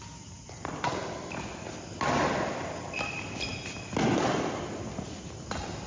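Badminton rally: several sharp racket strikes on a shuttlecock, the loudest about one and a half and three and a half seconds in, each ringing on in a large echoing hall.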